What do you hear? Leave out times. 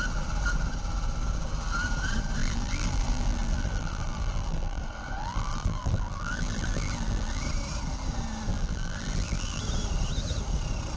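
Radio-controlled car's motor revving up and down over and over as it drives.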